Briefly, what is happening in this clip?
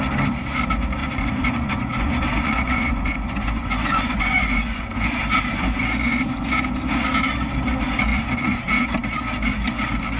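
Off-road vehicle engine running steadily as it drives along a dirt trail.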